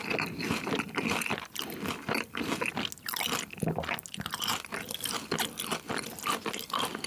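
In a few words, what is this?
chewing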